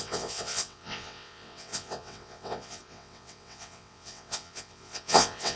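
Light, irregular metallic clicks and taps as small steel washers, nuts and a battery-cable terminal are handled and fitted onto a stainless-steel bolt, with a cluster of clicks near the end.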